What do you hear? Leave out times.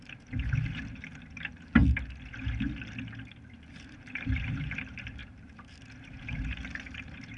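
Canoe paddle strokes: a single-blade paddle dipping and pulling through lake water in repeated strokes, with splashing and water swishing past the hull.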